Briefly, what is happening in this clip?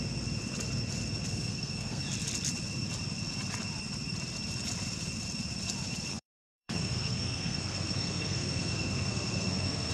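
Steady, high insect drone holding one pitch, over a constant low rumble.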